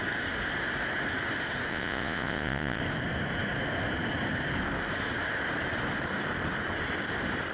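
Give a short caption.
Loud, steady rush of freefall wind buffeting a skydiver's camera microphone.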